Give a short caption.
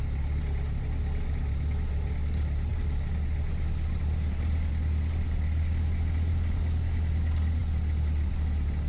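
Engine and road noise heard from inside a moving vehicle's cabin.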